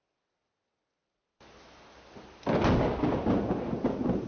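Silence for about the first second and a half, then steady heavy rain, and about halfway through a loud clap of thunder that rumbles on and slowly fades.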